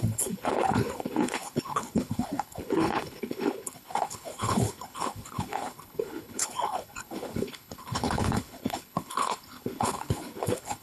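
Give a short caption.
Biting and chewing of water-soaked terracotta clay pot pieces: many irregular crunches and mouth noises.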